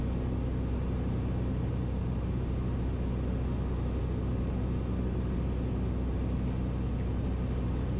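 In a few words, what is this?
light aircraft engine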